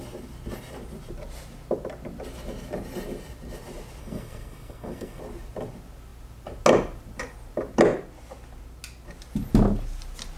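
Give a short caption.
Small screwdriver turning the screws of a light-switch cover plate: scraping of the driver in the screw heads, with scattered sharp clicks and knocks as the plate and tool are handled against the wall.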